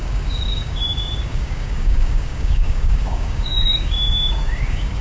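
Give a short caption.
Low rumble of wind on the microphone.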